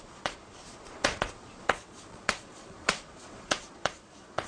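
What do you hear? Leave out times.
Chalk striking a chalkboard as Chinese characters are written stroke by stroke.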